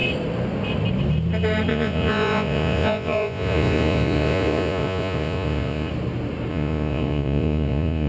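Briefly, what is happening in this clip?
Trucks in a convoy passing close by, their engines droning, with horns sounded in repeated short toots.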